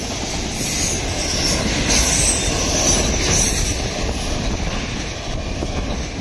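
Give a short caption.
Freight train of autorack cars rolling past close by: a loud, steady rumble and rattle of steel wheels on the rails.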